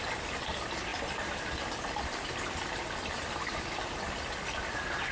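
Small forest stream gurgling and trickling over stones, a steady babble of water with many small bubbling splashes. A brief bird call sounds near the end.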